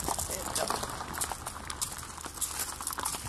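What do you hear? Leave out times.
Hooves of a horse being led at a walk, stepping off grass onto a tarmac road: an irregular run of sharp clip-clops.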